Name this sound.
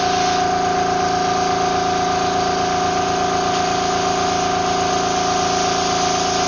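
airbrush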